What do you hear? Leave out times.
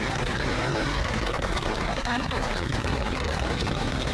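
BMW K1200R Sport's inline-four engine running steadily at road speed, heavily mixed with wind rush over the bike-mounted microphone.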